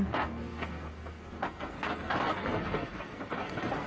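Handling noise from a camera being moved about: a low steady rumble for about two and a half seconds, two sharp knocks and a short rustle.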